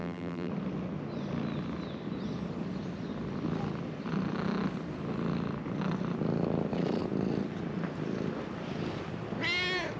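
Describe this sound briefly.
Domestic cat purring steadily.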